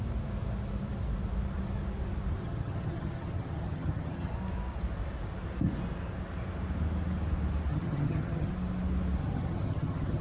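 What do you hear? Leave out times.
Crickets chirping over a steady low rumble.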